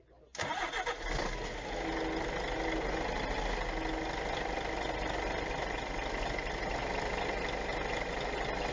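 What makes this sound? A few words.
truck engine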